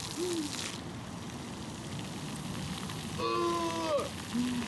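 Splash-pad ground jets spraying water in a steady hiss. A high voice calls out once, about three seconds in.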